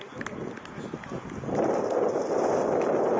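Outdoor noise on the camera microphone at a grass football pitch, a steady rushing that is weaker at first and louder from about halfway in, with a few light knocks and faint voices.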